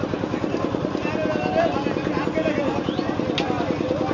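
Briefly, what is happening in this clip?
An engine running steadily, with a fast even pulse, under the chatter of many voices.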